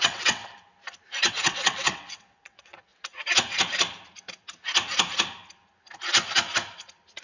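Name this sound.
slide hammer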